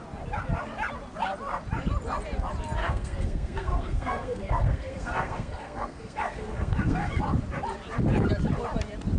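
A dog barking and yipping repeatedly, with people talking.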